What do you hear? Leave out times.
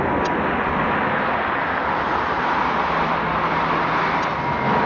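Twin-engine wide-body jet airliner climbing out at takeoff thrust: steady jet engine noise with a thin, steady whine above it.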